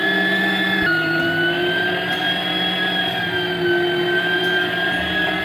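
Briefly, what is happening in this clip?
Electric meat grinder's motor running steadily with a whine as it grinds sweet red peppers and tomatoes.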